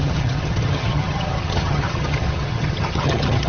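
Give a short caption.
Outdoor background.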